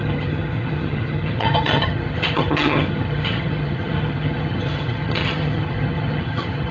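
A ceramic-coated wok clanking and scraping on a gas hob's metal pan support as it is set back on the burner, a cluster of knocks between about one and a half and two and a half seconds in and a few fainter ones later, over a steady low hum.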